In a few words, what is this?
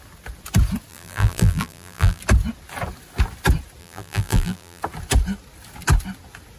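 shovel digging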